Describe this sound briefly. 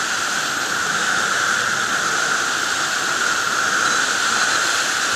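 Sport motorcycle cruising at highway speed: a steady rush of wind over the microphone mixed with the engine's drone.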